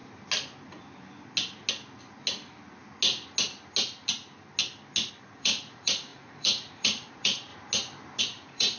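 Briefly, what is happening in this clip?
Makeup brush tapped by a toddler against a hard plastic makeup palette.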